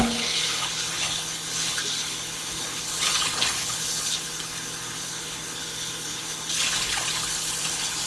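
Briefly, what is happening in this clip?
A hot skillet being cleaned out.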